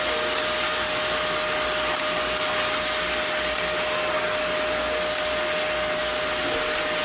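Hose-fed pet grooming dryer blowing air through its nozzle onto a wet cat's coat: a steady rushing hiss with a steady whine from the motor. A low knock near the end.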